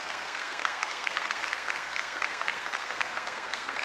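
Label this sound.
applause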